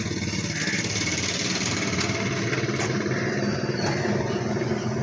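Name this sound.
engine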